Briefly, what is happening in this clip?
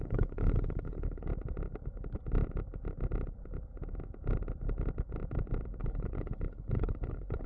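Bicycle rolling over a bumpy grass track.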